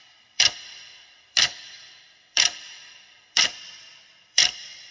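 Sharp ticks, one a second, each with a short ringing tail, five in all.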